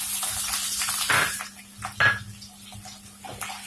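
Chopped onions sizzling loudly as they hit hot mustard oil in a frying pan. About a second and a half in the sizzle drops to a quieter hiss, with the odd knock of a wooden spatula stirring them.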